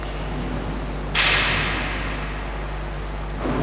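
Steady electrical hum from the hall's amplified sound system. About one and a half seconds in, a sudden hiss of noise starts and fades away slowly over about two seconds. Faint speech returns near the end.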